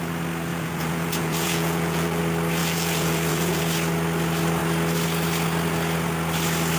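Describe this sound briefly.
A steady low mechanical hum runs throughout.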